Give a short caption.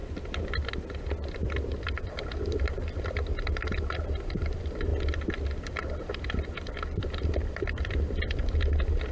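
Underwater ambience heard through a camera housing: a constant scatter of sharp clicks and crackles over a low steady rumble, with a few muffled bumps.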